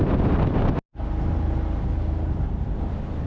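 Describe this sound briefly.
Tow boat under way across a lake: outboard motor droning under heavy wind noise on the microphone.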